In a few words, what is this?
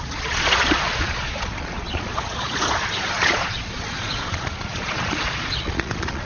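sea waves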